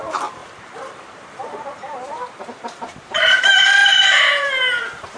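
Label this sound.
rooster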